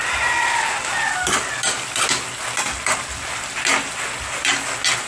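A metal ladle stirring jackfruit leaves simmering in coconut milk in a metal pot. It knocks and scrapes against the pot about nine times, over the hiss of the simmering pot.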